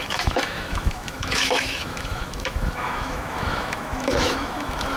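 A steel ladle stirring thick gravy and chicken pieces in a large steel pot, scraping along the pot and knocking against it about four times.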